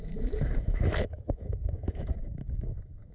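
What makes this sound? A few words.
water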